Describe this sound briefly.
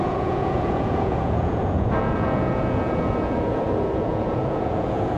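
Busy multi-lane highway traffic.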